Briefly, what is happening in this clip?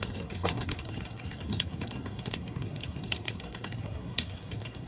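Typing on an aluminium-cased mechanical keyboard fitted with lubricated Cherry MX RGB Black linear switches and tuned stabilizers: a dense, continuous run of keystrokes.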